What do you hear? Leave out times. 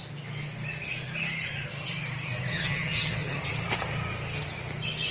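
Many caged small birds chirping and squawking together in a continuous chatter, over a steady low hum.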